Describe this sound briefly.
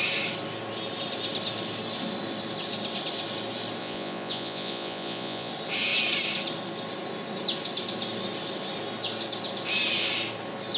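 Steady high-pitched drone of insects.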